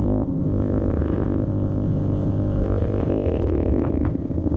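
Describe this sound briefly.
Vehicle engine running steadily while driving over a rough, unpaved mountain track, with clattering and scraping knocks from the bumpy surface.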